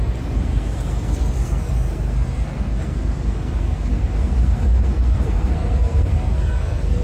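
Steady low rumble of a heavy vehicle's diesel engine idling.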